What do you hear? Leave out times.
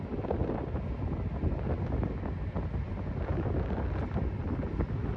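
Wind buffeting the microphone, with a passing suction dredger's engine running underneath.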